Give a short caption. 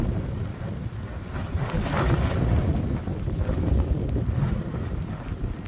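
Storm wind gusting and buffeting the microphone.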